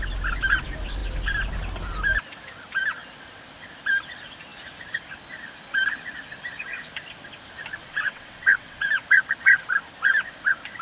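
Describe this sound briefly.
European bee-eaters calling.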